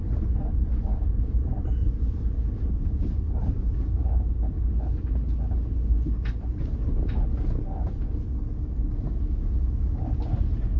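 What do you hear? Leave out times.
Steady low engine and road rumble of a camper van rolling slowly, with faint small ticks now and then.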